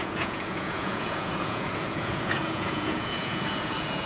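Bombardier Flexity 2 tram coming past close by: a steady running noise with a thin high electric whine and a couple of brief clicks from the wheels on the rails.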